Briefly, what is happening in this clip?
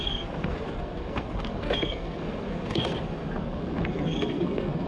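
Water lapping and slapping against the hull of a drifting jet ski, with wind on the microphone.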